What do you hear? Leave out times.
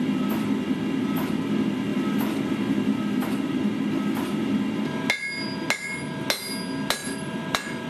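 Hand hammer striking a glowing pattern-welded steel bar on an anvil.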